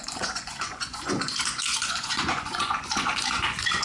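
Pit bull lapping beer from a glass mug: a quick, irregular run of faint wet laps.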